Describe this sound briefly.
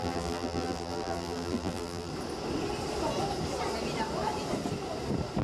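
A train running, heard from inside a carriage with open windows: steady rumble and wind noise with wheels clattering over rail joints.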